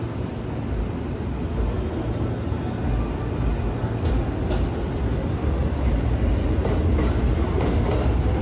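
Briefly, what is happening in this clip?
JR West 207 series electric train departing and accelerating past, its low running rumble building up with a faint rising motor whine and wheels clattering over rail joints and points.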